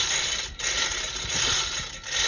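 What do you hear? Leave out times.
Manual chain hoist being hauled hand over hand under load, its chain rattling through the hoist as it pulls a hydrangea stump out of the ground.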